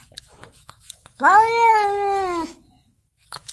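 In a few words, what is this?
cat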